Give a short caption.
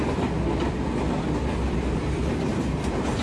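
Passenger train running along the rails, heard from inside the carriage: a steady low rumble of wheels and running gear, with irregular clicks and knocks from the wheels on the track.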